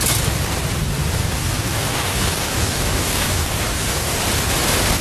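Steady wind noise on the microphone: a constant low rumble under a broad hiss, with a brief click just after the start.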